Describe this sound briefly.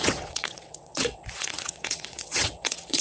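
Thick glossy slime with small bits mixed in, squeezed, poked and stretched by hand: squishing with irregular sharp clicks and pops.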